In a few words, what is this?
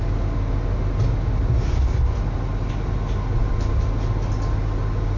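appliance hum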